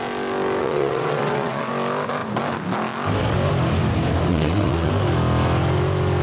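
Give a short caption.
Engines of an Ultra4 rock-racing buggy and a modified 1988 Ford Bronco II at full throttle in a head-to-head off-road run, revving hard with pitch rising and falling over and over. The sound changes abruptly at several points.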